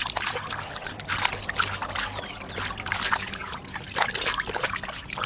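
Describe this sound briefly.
Water splashing and sloshing as hands scrub and knead raw pig skin in a stainless steel basin of water.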